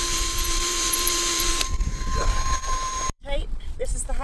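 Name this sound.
drill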